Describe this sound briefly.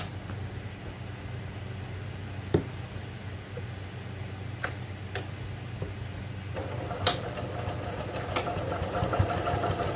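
Brother PQ1500SL high-speed straight-stitch sewing machine sewing a row of long (5 mm) quilting stitches through a layered cloth pad.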